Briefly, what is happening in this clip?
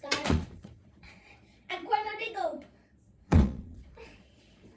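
Children's voices.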